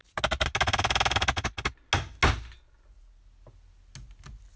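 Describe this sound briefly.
Toy locomotive's drive mechanism running: a few sharp clicks.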